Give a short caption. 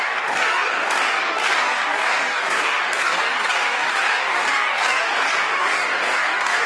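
Audience applauding steadily, the clapping falling into a regular rhythmic beat in unison.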